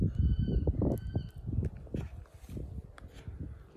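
Irregular low thumps and rumble of wind and handling on a phone microphone as it is moved about. Two short, thin whistled bird calls sound in the first second and a half.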